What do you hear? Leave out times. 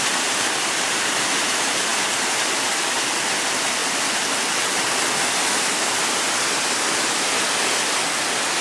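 A small mountain waterfall pouring over rocks close to the microphone: a steady, loud rush of falling water with a bright hiss and no change in level.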